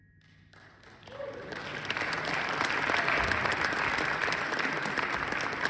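Audience applause in a concert hall. It starts about half a second in, out of near silence as the band's final chord dies away, and swells within another second into steady, loud clapping.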